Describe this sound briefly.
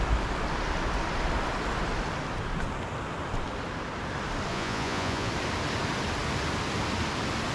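Steady, loud rush of a big whitewater rapid on a swollen river, churning water with no break.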